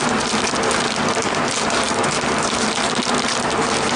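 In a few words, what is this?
plastic bag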